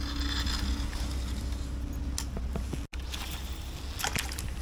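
A cast with a baitcasting reel: the spool whirs briefly as line pays out, then there are two sharp clicks, over a steady low rumble.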